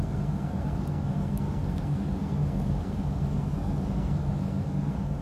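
Steady low mechanical hum with a few held low tones, unchanging throughout.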